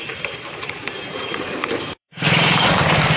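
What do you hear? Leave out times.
A motor vehicle engine running steadily under outdoor noise.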